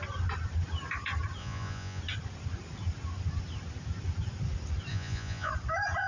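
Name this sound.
rooster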